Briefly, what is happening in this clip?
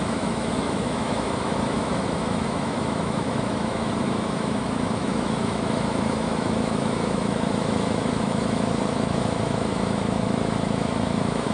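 Engines of wooden fishing boats running steadily as they motor through the surf, with a dense low drone.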